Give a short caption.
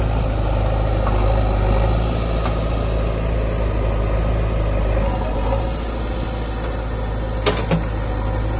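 JCB backhoe loader's diesel engine running steadily while it digs and loads soil.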